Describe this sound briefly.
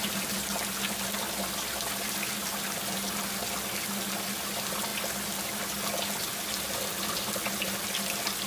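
Heavy rain falling: a steady, dense hiss of water with many small ticks of drops. A steady low hum runs underneath.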